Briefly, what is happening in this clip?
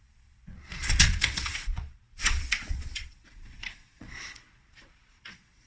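A panelled interior door being opened by its lever handle.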